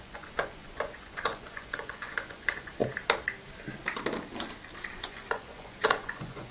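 Small screws being driven into the metal top cover of a Yaesu FT290R transceiver: irregular light clicks and taps of the driver and screws on the metal case, with hands shifting the cover.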